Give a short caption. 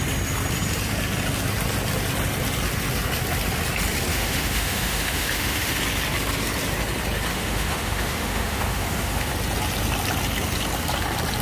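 Water trickling and splashing into a koi pond from its waterfall, with road traffic in the background.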